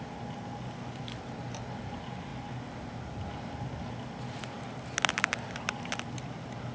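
A steady low hum, with a quick run of about half a dozen sharp clicks a little past halfway.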